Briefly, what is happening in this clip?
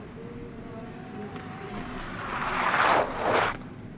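Ski jumper's skis hissing down the icy in-run tracks.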